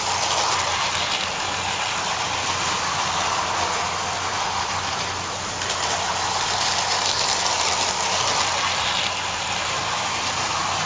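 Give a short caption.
Voltamp two-truck electric toy trolley running laps of an oval of metal track: motor whir and wheels rattling on the rails.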